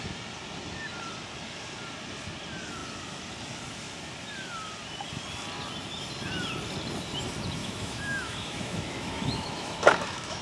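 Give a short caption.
Wind rumble on the microphone with birds chirping, and no motor audible.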